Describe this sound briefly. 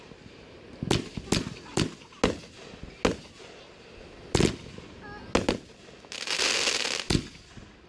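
Aerial fireworks bursting overhead.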